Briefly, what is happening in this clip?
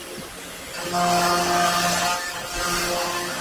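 Genmitsu 4040 Pro CNC router cutting 3 mm plywood: the spindle and bit give a high hiss, and the stepper motors add steady tones that change pitch and stop and start as the axes move.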